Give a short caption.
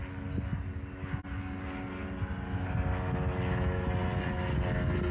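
Compact loader's diesel engine running steadily while working dirt.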